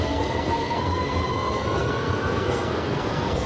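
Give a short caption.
Victoria line 2009 Stock Tube train accelerating away from the platform.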